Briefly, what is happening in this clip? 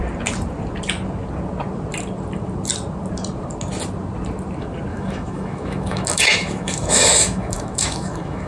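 Close-up eating sounds of spicy cold noodles with pork belly: metal chopsticks clicking against a ceramic bowl, with slurping and chewing.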